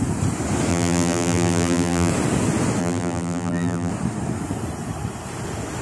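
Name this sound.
ocean waves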